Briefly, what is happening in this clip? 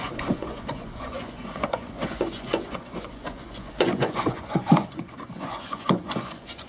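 A new pleated paper cabin air filter being worked into the plastic filter housing of an Opel Corsa C: irregular rubbing and scraping of the filter's edges against the housing, with scattered sharp plastic clicks and knocks as it is pushed into place.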